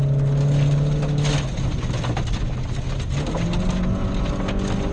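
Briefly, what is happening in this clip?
Volvo rally car at full effort on a gravel stage, heard from inside the cabin.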